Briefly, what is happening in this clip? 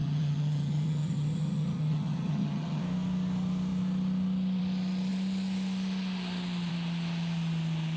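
Turbocharged diesel hot farm tractor (466 cubic-inch class) pulling a sled at full throttle: the engine holds high, steady revs with a turbo whine.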